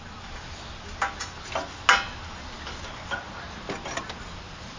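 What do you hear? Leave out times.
Hand work on a vehicle: irregular clicks, taps and light clatter of parts and tools being handled.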